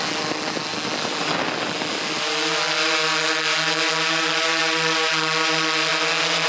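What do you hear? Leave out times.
Quadcopter drone's propellers buzzing steadily overhead as it hovers, an even pitched whine.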